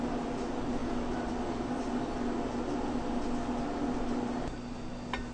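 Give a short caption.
Steady mechanical hum of a fan or air-conditioning kind.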